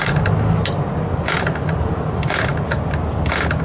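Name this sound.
model engine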